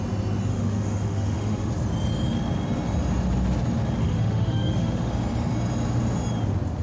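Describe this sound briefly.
Optare Solo SR single-deck bus accelerating hard, heard from inside the saloon.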